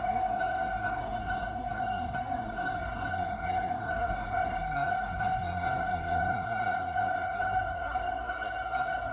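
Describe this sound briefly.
Japanese railway level-crossing alarm ringing a rapid, evenly repeating two-tone clang while the barrier arms come down, signalling an approaching train.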